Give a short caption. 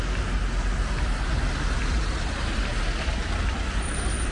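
City street traffic noise: a steady low rumble with a hiss above it.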